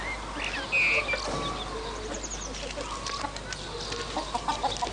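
A hen clucking faintly in a few short calls.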